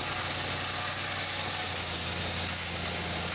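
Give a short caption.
Chrysler 318 V8 engine of a homemade articulated tractor running steadily while it plows snow.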